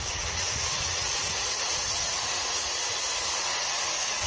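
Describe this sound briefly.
Power saw cutting into a wooden stair stringer board in long runs.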